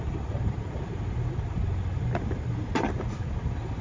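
Two light metallic clinks of starter-motor parts and tools being handled, the second louder with a short ring, over a steady low background rumble.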